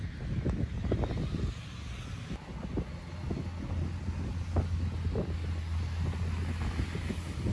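Wind buffeting the microphone in a snowstorm, a rough low rumble, with traffic on a snowy road underneath. A steady low hum joins about three and a half seconds in.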